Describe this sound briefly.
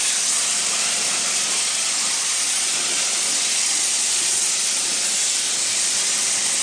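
Tornador air-powered cleaning gun spraying cleaning solution over an engine bay.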